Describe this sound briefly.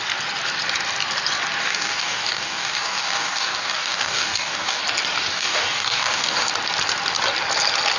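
HO-scale model train running along its track, picked up by a camera riding on the train.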